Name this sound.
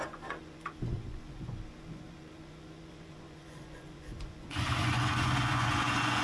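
power tool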